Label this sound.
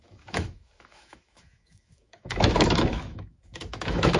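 door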